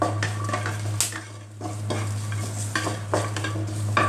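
A spatula scraping around a non-stick wok in repeated strokes, tossing whole chilies, shallots and garlic as they dry-roast with salt, with a light sizzle. A steady low hum runs underneath.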